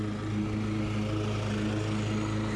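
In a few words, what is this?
lawn mower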